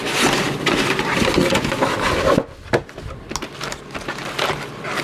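A cardboard snack box being opened by hand: the tucked lid and flaps scrape and crackle against each other. There is a sharp snap about two and a half seconds in, then lighter rustling of cardboard and a paper card.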